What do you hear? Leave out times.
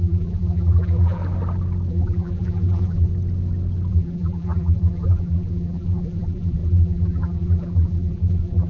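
A steady low hum with a clear pitch and overtones, unchanging throughout.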